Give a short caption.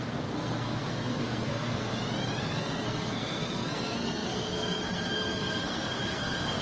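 KTM Komuter electric train at a platform: a steady hum from the standing train, a run of short high beeps as the doors close.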